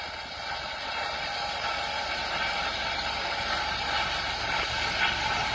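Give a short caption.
A tractor pulling a Quivogne Rollmax field roller over stubble: a steady low engine drone with the rolling noise of the steel ring rollers over the ground, growing steadily louder as the machine draws close.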